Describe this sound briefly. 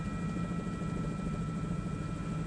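Helicopter in flight heard from inside: a loud, steady drone of rotor and engine with a fast fine pulsing, and a constant high whine over it.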